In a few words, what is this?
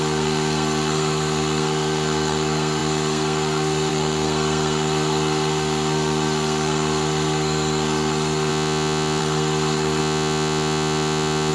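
electrical hum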